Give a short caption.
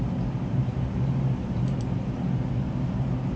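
Steady low mechanical hum, like a fan or air-handling unit running.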